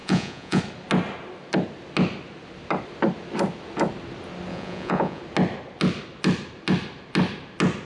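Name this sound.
hammer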